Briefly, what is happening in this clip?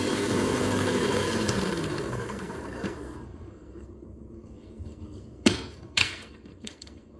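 KitchenAid food processor motor running with its blade chopping onion chunks.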